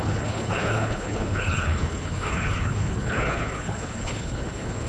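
A crow cawing four times in an even series, each caw short and harsh, about a second apart.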